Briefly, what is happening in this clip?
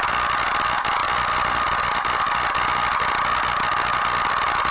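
Small homemade Tesla coil running, its spark at the top terminal giving a loud, steady buzz with a whining tone and a low hum underneath.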